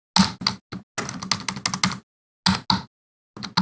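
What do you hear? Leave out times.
Computer keyboard keys tapped in short, irregular runs of clicks with pauses between them, as a spreadsheet formula is typed in.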